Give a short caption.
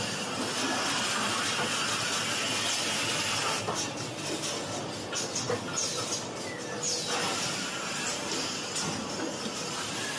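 Running A4 paper ream production machinery.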